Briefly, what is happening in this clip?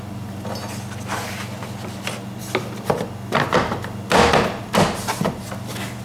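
Hard plastic rear cover of a Yamaha EF3000iSE generator being handled and pressed into place on the frame: scattered knocks and rubbing.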